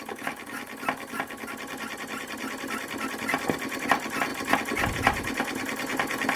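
Empire B-43 model steam engine running steadily, its rapid, even beats making a fast mechanical clatter.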